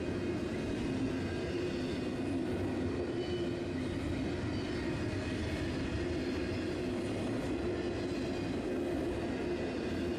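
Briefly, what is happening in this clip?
Union Pacific double-stack intermodal train's loaded container well cars rolling past: a steady, unbroken rumble and rattle of steel wheels on rail, with a faint held tone running over it.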